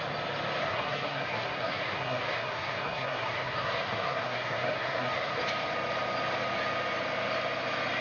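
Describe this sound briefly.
Caterpillar 3208 V8 diesel of a White Farm Equipment 4-225 four-wheel-drive tractor running steadily under load while pulling a tillage implement. It grows gradually louder as the tractor approaches.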